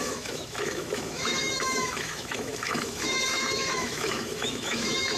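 A farm animal calls three times, about two seconds apart, each a short cry held on one pitch. Underneath runs the steady splashing of milk squirted by hand into a steel bucket.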